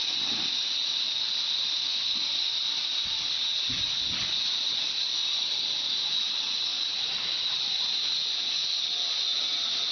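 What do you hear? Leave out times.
A steady high hiss, with a few faint taps and scrapes of a trowel working mortar under it.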